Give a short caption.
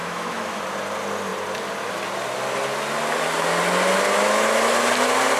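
Ferrari 458 Italia's V8 accelerating away.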